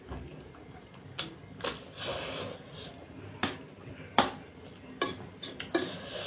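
Metal fork clinking and scraping against a stainless steel plate as noodles are gathered, with several sharp clinks. Between them come the mouth noises of slurping and chewing noodles.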